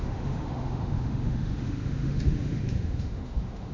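A car driving past on the road, its engine and tyre noise a steady rumble that swells a little past the middle, with wind buffeting the phone's microphone.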